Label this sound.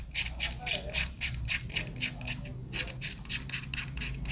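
battery cap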